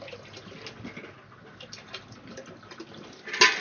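Harbour water lapping and dripping against the boat hull and the wooden dock, with small irregular splashes. Near the end comes a loud brief rustle and then a sharp knock.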